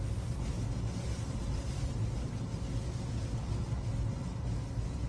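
Steady low rumble of a vehicle moving through a blizzard, mixed with a rushing hiss of wind noise.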